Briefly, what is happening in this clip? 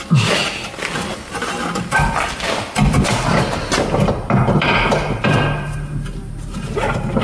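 Scattered knocks and clinks of metal parts being handled while working on a car's wheel hub and suspension.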